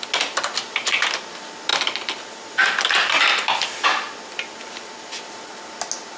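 Computer keyboard typing in quick bursts of keystrokes for about four seconds, then a lone click a little after five and a half seconds in.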